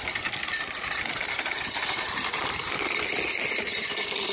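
Wire marina luggage trolley rattling as its small wheels roll over paving, a fast continuous clatter that grows louder about two seconds in.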